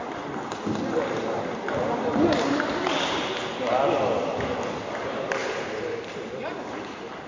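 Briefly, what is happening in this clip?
People talking in a gym hall, with scattered light clicks of a table tennis ball.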